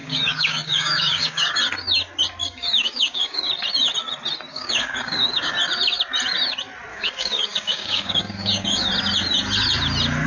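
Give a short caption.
A brood of chicks peeping without pause in quick, high cheeps, with a mother hen's low clucking rising at times underneath.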